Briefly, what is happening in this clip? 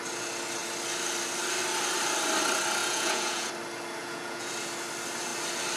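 Wood lathe running with a steady hum while a gouge cuts a small Macassar ebony spindle.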